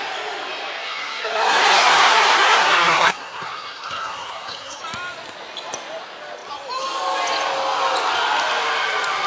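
Basketball game sound in a gym: a crowd cheering loudly for about two seconds, cut off abruptly, then a ball bouncing on the hardwood under shouting voices, with the crowd noise swelling again near the end and stopping suddenly.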